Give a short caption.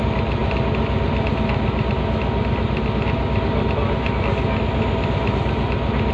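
Diesel locomotive engine running steadily as the train moves along the track.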